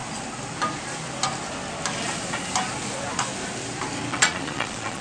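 Chicken pieces sizzling and frying on a large flat metal tawa griddle, with a few sharp taps and clicks of utensils on the metal, the loudest about four and a half seconds in.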